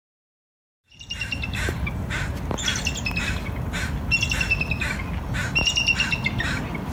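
Raptors in the treetops calling, taken for eagles or hawks: a series of high, thin, slightly falling whistled notes, repeated about every second and a half, starting about a second in over steady low background noise.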